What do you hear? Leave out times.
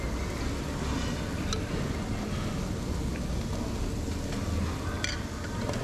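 Busy Korean BBQ restaurant din: a steady sizzle over a low extractor hum, with scattered light clicks of metal chopsticks against metal bowls.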